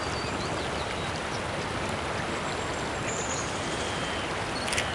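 Steady outdoor ambience of rushing water like a stream, with scattered high chirps over it and one sharp click near the end.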